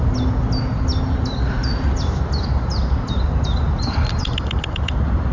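A songbird singing: a run of about a dozen short, high notes, each sliding down into a brief held tone, repeated evenly about three times a second, followed about four and a half seconds in by a quick run of sharp ticks.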